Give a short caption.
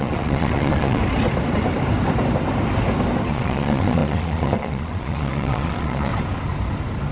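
Freight train of flat wagons rolling past on the near track, wheels running on the rails.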